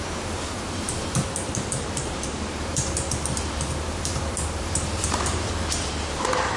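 Tennis ball struck by a racket on a serve about five and a half seconds in, and struck back about a second later. Before the serve comes a scatter of quick, light clicks over a steady low hum.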